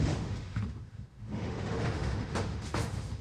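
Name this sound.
sliding door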